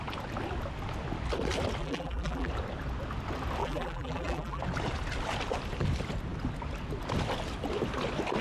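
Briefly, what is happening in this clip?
A hooked jack crevalle splashing at the surface as it is brought alongside a kayak and grabbed.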